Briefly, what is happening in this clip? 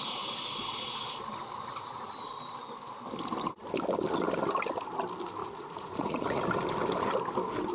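Scuba diver breathing through a regulator underwater.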